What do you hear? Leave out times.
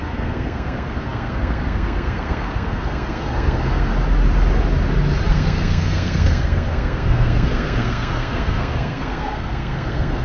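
Street traffic on a busy city avenue.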